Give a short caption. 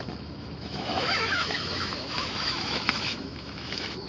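Rustling of a nylon tent and a few short, sharp knocks as gear is pushed in and set down on the tent floor. A steady, high insect drone runs underneath throughout.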